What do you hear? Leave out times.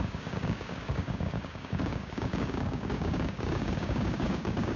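Fireworks barrage: a dense, continuous rattle of firecracker bangs and crackling, so thick it runs together like heavy rain.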